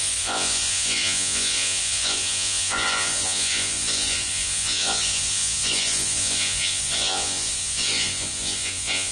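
Steel spatula stirring puffed rice through the spiced onion and chana in an oiled metal kadhai, while the mixture is roasted. It scrapes the pan about twice a second over a steady frying sizzle.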